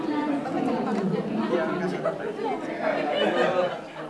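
A group of people talking at once, overlapping chatter with no single voice standing out.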